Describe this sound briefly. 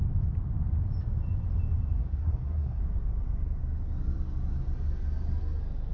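Steady low rumble of a car's engine and tyres, heard from inside the moving car's cabin.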